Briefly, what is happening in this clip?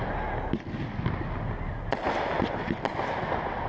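Aerial fireworks display: dozens of sharp bangs from shells launching and bursting overhead, many coming in quick clusters, over a steady rushing noise.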